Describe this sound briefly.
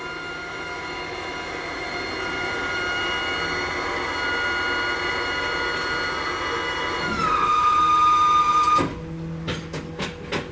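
Powered rear tailgate of an enclosed car-transporter trailer being lowered.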